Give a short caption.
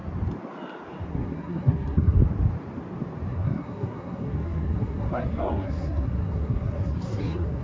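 Wind buffeting a phone microphone.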